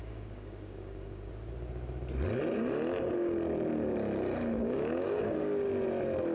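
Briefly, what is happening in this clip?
Audi C8 RS7's twin-turbo V8 free-revving again and again through a Fi valvetronic catback and catless downpipe with the valves open.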